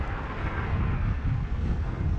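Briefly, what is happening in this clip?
Wind buffeting an action camera's microphone on a moving mountain bike, a steady heavy rumble, with the tyres crunching and the bike rattling over a rough track.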